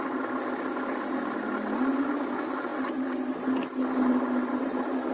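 A steady mechanical hum at one held pitch, stepping up slightly about one and a half seconds in, with a few faint scrapes or ticks around two and a half to three and a half seconds in.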